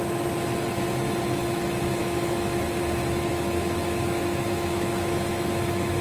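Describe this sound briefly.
Miele vacuum cleaner running steadily with a constant whine. Its hose is sealed with a sock onto a bare Electrolux Z87 motor, so the airflow drives the motor's fan and spins the armature while its commutator is skimmed.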